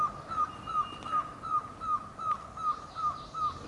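A bird repeating one short call note over and over, very evenly, a little more than twice a second.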